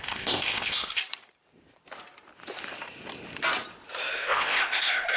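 Crunching and clinking of loose gravel and broken scrap debris underfoot, in uneven spells, with a short lull about a second in.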